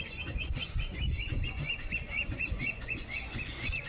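A bird calling a rapid, even string of short chirps, about three or four a second, over low rumbles and thumps on the microphone.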